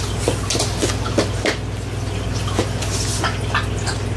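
A puppy's claws clicking and tapping on a hardwood floor as it scampers about, in scattered light clicks with one sharper tap about one and a half seconds in.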